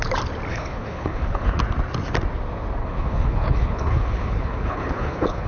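Open-sea ambience: a steady low rumble with a few short, sharp clicks from fishing tackle being handled.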